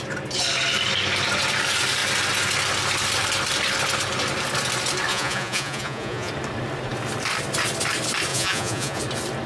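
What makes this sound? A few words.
frying pan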